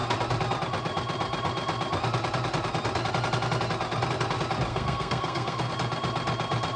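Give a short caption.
CNY E900 portable computerized embroidery machine stitching a design during a test run: a fast, steady needle clatter with a thin whine that steps up and down in pitch now and then. It is running smoothly.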